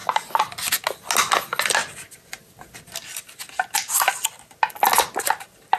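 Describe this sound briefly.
Hands opening a Snack Pack Juicy Gels cardboard box.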